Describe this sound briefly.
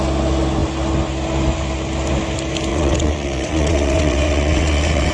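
Vermeer tracked mini skid steer's engine running steadily under load while its grapple pushes through brush and logs, with wood crushing and splintering. The engine's pitch wavers slightly and the overall level drops a little late on.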